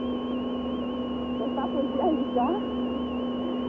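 Steady hum and whine of an old tape broadcast recording, one tone wavering slightly in pitch, with faint scattered shouts from the arena crowd as a weightlifter sets up at the bar.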